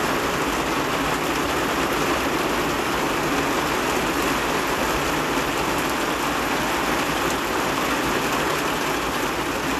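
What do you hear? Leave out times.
Rain falling steadily and evenly, a constant hiss of many drops with no thunder.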